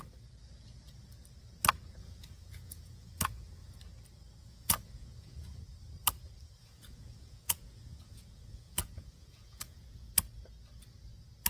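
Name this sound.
automatic knife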